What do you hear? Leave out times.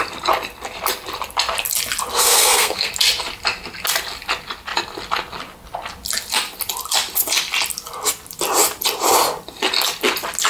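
A person eating Chapagetti black bean instant noodles: continual wet smacking and chewing, broken by several longer slurps of the saucy noodles.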